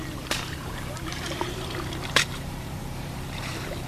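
Shallow water splashing and sloshing as people wade and feel for fish by hand, with faint voices in the background. A sharp click cuts through about half a second in, and a louder one about two and a half seconds in.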